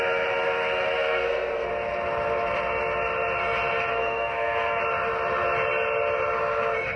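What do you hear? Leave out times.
Multi-note steam chime whistle of a 4-6-2 Pacific steam locomotive blowing two long blasts, the first dropping a little in pitch as the engine passes.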